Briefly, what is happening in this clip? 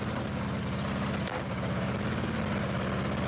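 Classic Lada's four-cylinder engine running rough and uneven under way: it sounds like it is firing on only two cylinders, maybe one, after its damaged pistons were patched with glue and epoxy.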